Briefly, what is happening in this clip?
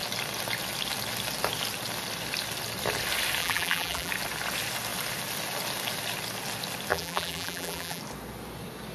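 Coated soya chunks deep-frying in hot oil: a steady sizzle with scattered pops and crackles.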